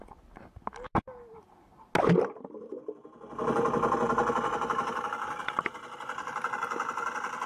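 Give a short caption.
A waterproof action camera being knocked about by a dog: a few separate knocks and clatters.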